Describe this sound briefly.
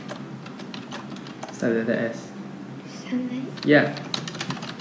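Typing on an iPad: quick, irregular taps as a sentence is typed out letter by letter.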